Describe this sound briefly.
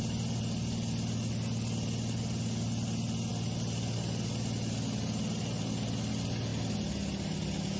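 Single-engine seaplane's engine and propeller running steadily, heard from inside the cabin in flight.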